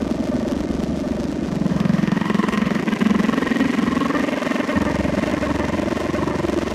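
A vehicle engine running steadily, a rapid pulsing drone, with a wavering higher whine that comes in about one and a half seconds in.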